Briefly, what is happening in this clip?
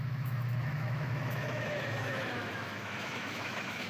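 Diesel-hauled express passenger train running through a station at speed.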